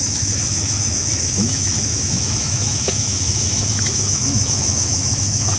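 Steady high-pitched insect drone from the mangroves over a low steady hum, with a few faint clicks and water sounds as a cast net is hauled up out of the water beside a small wooden boat.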